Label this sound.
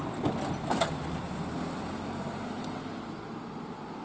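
road traffic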